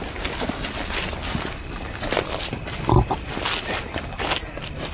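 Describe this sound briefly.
Footsteps tramping through dry weeds and brush, with irregular rustling of vegetation as people walk, and a single sharp knock late on.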